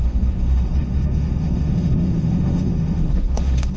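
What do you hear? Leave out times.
Inside a car.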